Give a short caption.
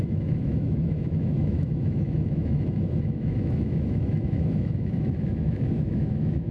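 Steady low rumble of a Boeing 747's jet engines and rushing air, heard inside the passenger cabin during the climb after takeoff, with a faint high whine held throughout.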